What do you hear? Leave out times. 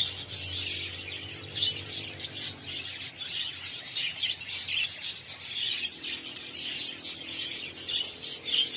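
A flock of caged budgerigars chattering and chirping, many short calls overlapping without a break.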